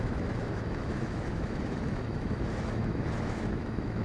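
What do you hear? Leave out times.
Electric motor and propeller of an Easy Glider RC model airplane, heard from a camera on board in flight: a steady high whine that drifts slightly in pitch, under a constant rush of wind on the microphone.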